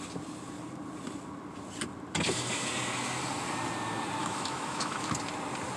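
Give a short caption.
Inside a car.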